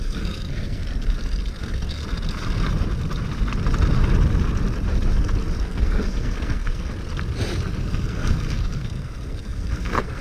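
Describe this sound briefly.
Wind rushing over the microphone with tyres rolling over frozen, leaf-strewn dirt and the rattle of a 29er steel hardtail mountain bike on a fast descent.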